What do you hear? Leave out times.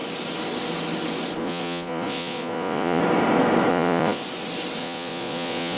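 Compressed-air paint sprayer hissing in long bursts, cutting out and starting again several times as the trigger is released and pulled to control the flow. A steady machine hum with a constant pitch runs underneath.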